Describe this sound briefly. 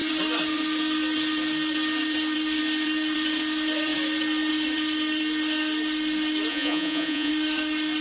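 A steady machine drone at a constant pitch, like a motor running.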